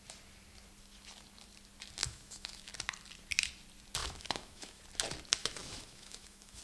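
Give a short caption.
Plastic shrink-wrap being torn off a book and crumpled, with irregular crackles and rustles.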